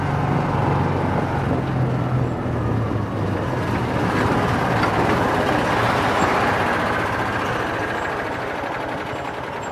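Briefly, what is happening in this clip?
Gator utility vehicle engine running as it is driven, its note rising and falling with speed.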